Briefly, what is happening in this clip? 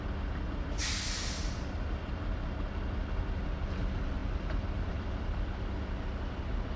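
Kenworth tandem dump truck's Caterpillar diesel running as the truck backs up.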